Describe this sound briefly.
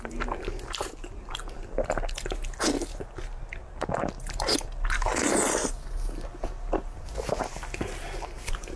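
Close-miked eating sounds: spicy noodles slurped up in long pulls several times, between wet chewing and biting into braised meat.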